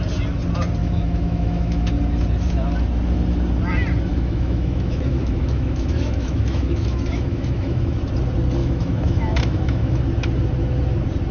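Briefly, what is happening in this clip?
Engine and road noise of a moving bus heard from inside, a steady low drone.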